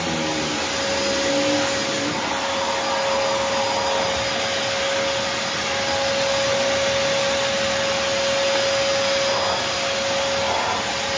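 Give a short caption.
Prolux X8 Elite backpack vacuum running steadily: a constant motor whine over the rushing hiss of its airflow.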